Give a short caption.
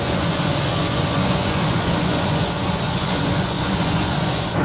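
Compressed-air gravity-feed spray gun hissing steadily as it sprays paint onto a car body panel.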